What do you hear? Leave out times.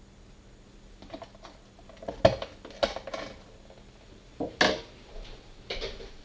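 Irregular clicks, taps and knocks of a person handling objects.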